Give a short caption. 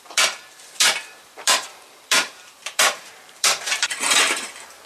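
Steel shovel blade striking and scraping a hard, gravelly dirt floor.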